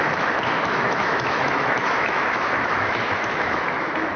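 Audience applauding, a steady dense clatter of many hands clapping that dies down near the end.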